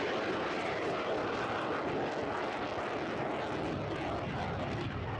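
F-16 Fighting Falcon's single jet engine rushing steadily as the fighter flies a low, slow pass. The sound shifts lower near the end as the jet moves away.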